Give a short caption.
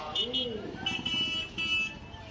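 Busy street traffic: a constant rumble of rickshaw and motorbike engines, cut by several short, high-pitched horn beeps, with people's voices in the first part.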